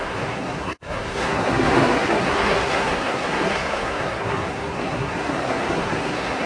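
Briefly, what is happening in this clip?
Ocean surf.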